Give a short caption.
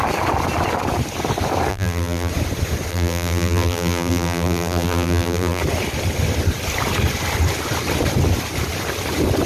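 Rough, cyclone-driven sea surf churning and washing over the shore, swelling and falling in surges, with gusty wind buffeting the microphone.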